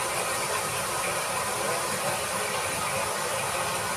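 Food frying in hot oil in a wok, giving a steady sizzling hiss.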